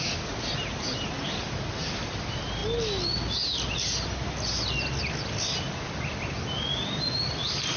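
Birds chirping and calling, with a couple of rising whistles and a quick cluster of chirps near the end, over a faint low rumble of outdoor background noise.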